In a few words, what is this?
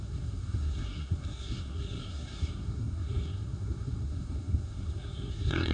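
crow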